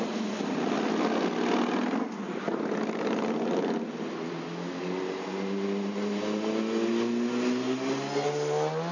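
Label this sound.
motorcycle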